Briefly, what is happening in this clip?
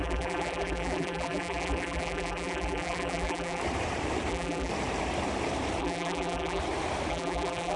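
Shallow creek water running over a stony riffle, a steady rushing babble.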